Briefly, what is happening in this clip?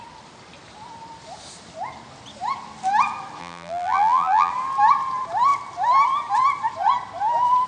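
Geoffroy's spider monkeys calling.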